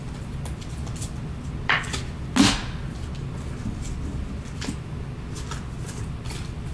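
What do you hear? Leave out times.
Trading cards being handled on a tabletop: faint scattered clicks of cards being sorted.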